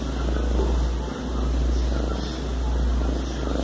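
A kitten purring close up, a low steady rumble that swells and fades about once a second with its breaths.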